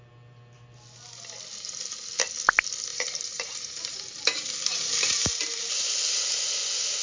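Chopped garlic and onions frying in a stainless steel pot, starting about half a second in. A metal ladle clinks several times against the plate and pot as the garlic is scraped in and stirred. The sizzle grows louder from about four and a half seconds in.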